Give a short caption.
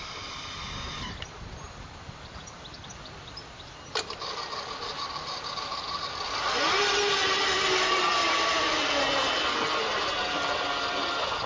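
Electric joint motors of an EOD robot's manipulator arm whining as the arm moves, with pitches that slide.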